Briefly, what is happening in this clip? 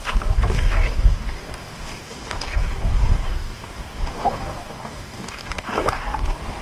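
Canoe being paddled.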